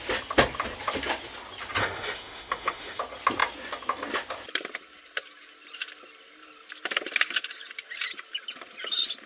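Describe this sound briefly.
Irregular metal clicks, taps and light clanks of hand tools and front-fork parts being handled on a small motorcycle, with a few louder knocks.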